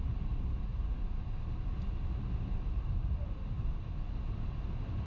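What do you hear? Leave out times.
Steady low rumble of road and engine noise heard from inside a moving car's cabin.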